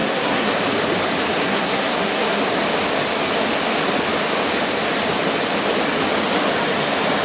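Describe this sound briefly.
Steady rushing of river water pouring over rocks in a forest stream's cascades and pools.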